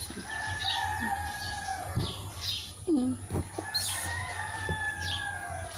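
A rooster crowing twice, each crow a long, arching call of about two seconds, with small birds chirping and a few light knocks in between.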